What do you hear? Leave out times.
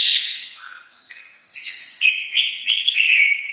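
Red-whiskered bulbul singing in its cage.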